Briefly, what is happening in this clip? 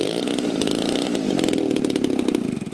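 Two DLE-30 single-cylinder two-stroke petrol engines on RC Sbach aerobatic planes running together on the ground, their slightly different speeds weaving through each other.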